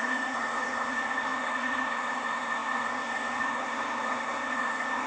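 Electric heat gun running steadily, a high motor whine over the rush of hot air, shrinking heat-shrink tubing over freshly spliced wires.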